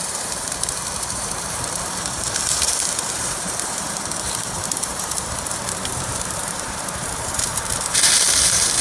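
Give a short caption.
Chicken grilling over charcoal.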